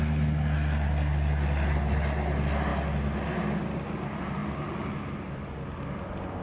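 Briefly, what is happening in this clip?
Twin propeller engines of Canadair amphibious water bombers running at full power as the planes skim the lake scooping water and climb away.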